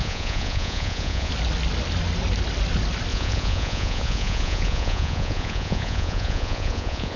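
Water jets from stone dragon-head spouts splashing steadily into a lotus pond, with a low rumble underneath.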